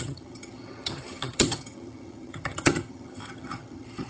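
Computer keyboard keystrokes: scattered faint key clicks, with two louder ones about a second and a half and three seconds in.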